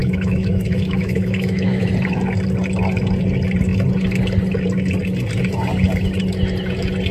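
Wet net rope hauled hand over hand out of the water, with water dripping and trickling off it back into the pond, over a steady low hum.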